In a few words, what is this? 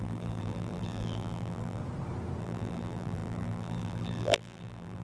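golf club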